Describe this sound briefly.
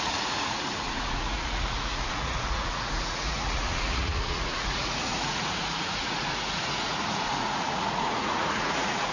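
Tram running, heard from inside the car.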